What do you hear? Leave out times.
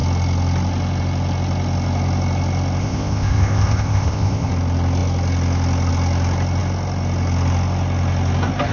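JCB 3DX Eco backhoe loader's diesel engine running steadily while the backhoe arm works soil.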